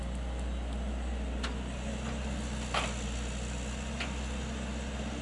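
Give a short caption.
Kobelco SK135SR excavator's diesel engine running steadily as it digs and levels loose soil, with a few sharp metal clanks from the bucket and arm.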